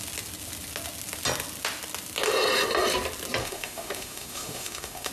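Stainless steel ladle tapping and scraping on a hot nonstick wok as cooked clam filling is spread over it, with scattered ticks and a faint sizzle from the dry pan. There is one longer scrape about two seconds in.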